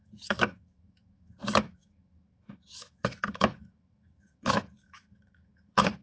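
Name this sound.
plastic cups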